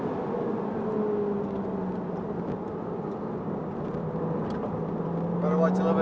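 2011 Porsche Boxster Spyder's mid-mounted 3.4-litre flat-six heard from inside the car at a steady cruise on a winding road, over a constant rush of road and wind noise. The engine note sags a little, then rises gently near the end as the car picks up speed.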